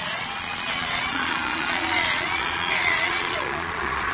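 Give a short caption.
Small pneumatic sander whining against an alloy wheel rim.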